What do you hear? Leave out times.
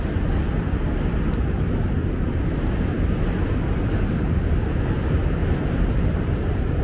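City street ambience: a steady low rumble of traffic, with no single event standing out.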